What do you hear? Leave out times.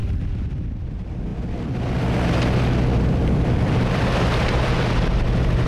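Sailboat's inboard engine running steadily under way, a low drone with a rushing noise over it.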